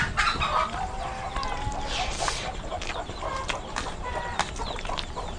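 Chickens clucking, with one drawn-out call early on, mixed with scattered light clicks and clinks.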